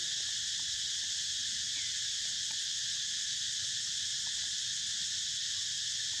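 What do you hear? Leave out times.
A steady, high-pitched chorus of insects that runs without a break.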